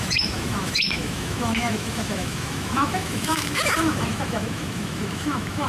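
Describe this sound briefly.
Coconut husk being forced apart on a pointed stake.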